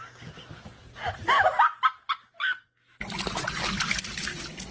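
A few short bursts of laughter, then a brief silence. About three seconds in, water splashes steadily as a dog wades through shallow water.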